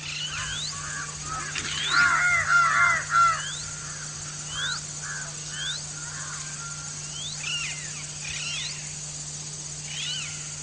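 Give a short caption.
Crows cawing.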